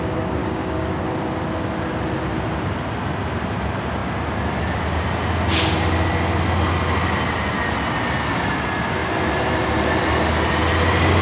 Soundscapes > Urban
A garbage truck collecting garbage in my neighborhood. Various bangs and compressors and idling engine.